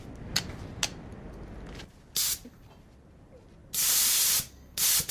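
Two sharp clicks as the quick couplings snap together, then a compressed-air blowgun firing short blasts of hissing air through a newly soldered copper gauge fitting. There is one brief blast, a longer one of about half a second, then three quick blasts near the end, blowing dust and swarf out of the new pipework.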